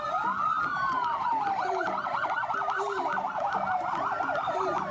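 Fire engine sirens sounding together, a slow rising-and-falling wail overlapping a fast yelp that warbles about five or six times a second.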